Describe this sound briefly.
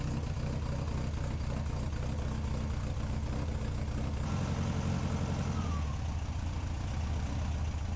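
Air-cooled VW 1600 dual-port flat-four engine of a 1971 Karman Ghia running steadily through its custom exhaust, with a few sudden shifts in tone.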